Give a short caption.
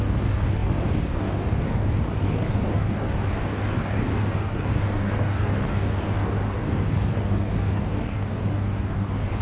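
Jabiru J160 light aircraft in level flight: its four-cylinder Jabiru engine and propeller drone at a steady, unchanging pitch, with heavy wind rush over the externally mounted microphone.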